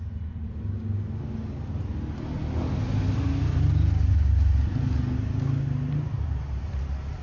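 A motor vehicle's engine rumbling past, growing louder to a peak about halfway through and then fading away.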